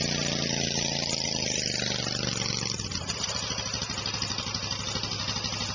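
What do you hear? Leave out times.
Lifted gas golf cart's engine running, its pitch rising and falling several times as the cart is driven through brush.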